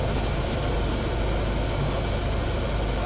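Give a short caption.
Steady low rumble heard from inside a stationary car, with traffic passing alongside.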